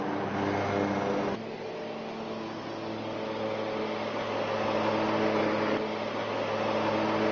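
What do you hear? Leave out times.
A short censor beep.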